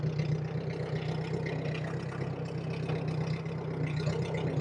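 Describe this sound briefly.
Ford 8N tractor's four-cylinder flathead engine running steadily at low speed as the tractor drives across grass towing a small loaded trailer.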